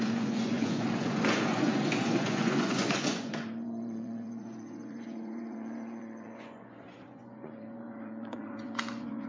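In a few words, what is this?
garage door opener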